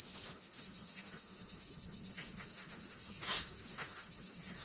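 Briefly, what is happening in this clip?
Loud, steady insect chorus: a continuous high, rapidly pulsing buzz.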